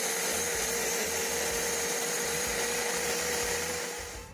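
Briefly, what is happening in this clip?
Countertop personal blender running at full speed, pureeing red bell pepper, chilies and spices into a smooth peri-peri paste.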